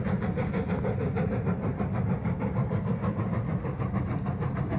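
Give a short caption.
Steam locomotive whistle sounding several tones at once, blown long, long, short, long: the grade-crossing signal.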